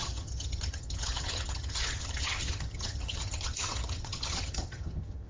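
Crinkling and rustling of clear plastic card sleeves and holders as trading cards are handled and slid into them, dying down near the end.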